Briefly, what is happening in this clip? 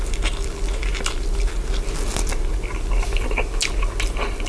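Close-up chewing of crunchy thin-crust pizza: irregular small crunches and mouth clicks over a steady low hum.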